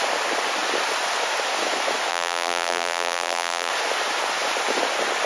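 Snowmelt stream rushing out from under a snow bridge over rocks, a steady hiss of white water. Just before the end it cuts off to a low rumble.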